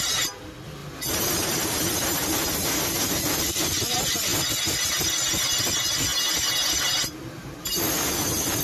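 Meat cleaver blade ground on a spinning bench grinder wheel to sharpen it: a loud, harsh grinding hiss that drops away three times for about half a second, leaving a lower hum, as the blade is lifted off the wheel.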